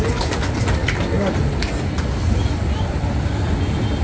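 A low, steady hum with faint murmuring voices and a few light clicks in the background, in a pause between amplified speech.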